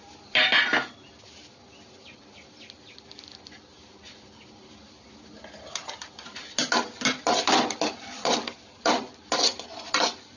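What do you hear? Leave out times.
Steel spatula stirring and scraping thick red-banana halwa around a kadai in short, uneven strokes.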